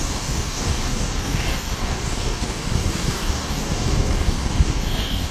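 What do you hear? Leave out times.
Suzuki Gixxer SF 250's single-cylinder engine running under way, with wind rushing over the microphone as the bike rides through town traffic.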